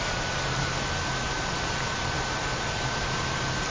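Steady background hiss with a faint constant high-pitched whine, unchanging throughout: the recording's own room and equipment noise, with no other sound.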